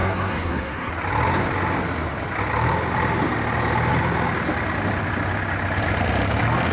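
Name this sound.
diesel engine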